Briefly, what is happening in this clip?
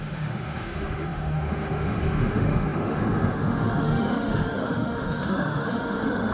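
Cabin noise inside a de Havilland Canada DHC-6 Twin Otter coming in to land.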